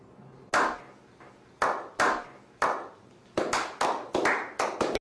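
A slow hand clap that speeds up. Single claps come about a second apart, then quicken to several a second, each with a short ringing tail. Just before the end it cuts to motorbike and street traffic noise.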